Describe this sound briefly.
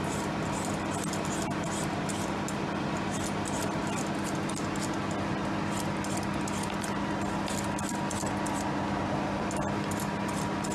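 Metal vegetable peeler scraping the skin off a raw potato in quick repeated strokes, over a steady low hum.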